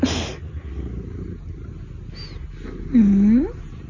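Domestic cat purring steadily while its head is stroked. Just after the start there is a brief rustle, and near the end a short, low, hum-like sound that dips and then rises in pitch.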